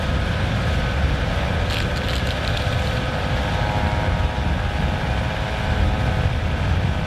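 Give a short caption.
Sustained rapid fire from the Avenger air-defence vehicle's 12.7 mm (.50 calibre) machine gun.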